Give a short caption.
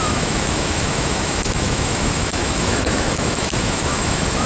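Steel lock pick and tension wrench working the pin tumblers of a Master Lock No. 5D laminated padlock as it is single-pin picked: about seven sharp, irregular metallic clicks over a steady hiss.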